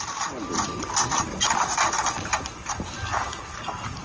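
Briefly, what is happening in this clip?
Small dog licking and eating soft food off a spoon, with quick wet licks and the spoon lightly clicking and scraping against a small metal can.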